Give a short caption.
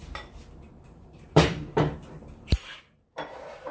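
Metal chopsticks and ceramic rice bowls being set down on a table: a handful of separate sharp clinks and knocks.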